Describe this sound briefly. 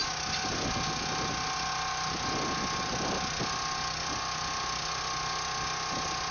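Small gas engine of a 25-ton hydraulic log splitter running steadily.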